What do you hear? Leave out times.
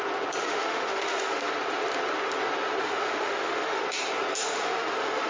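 Metal utensils clinking and scraping against a stainless-steel pan while blanched spinach is lifted out of the water, with several short sharp clinks over a steady background hum.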